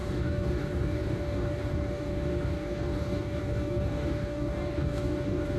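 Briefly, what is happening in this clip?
Inside a LiAZ-5292.21 city bus: the diesel engine runs with a steady low rumble while the bus stands or creeps in traffic.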